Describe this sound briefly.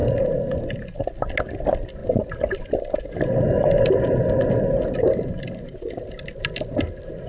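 Underwater sound from a camera under the sea.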